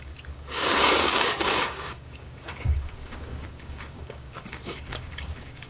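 Budae jjigae ramen noodles slurped in one long slurp about half a second in, followed by chewing with small wet mouth clicks.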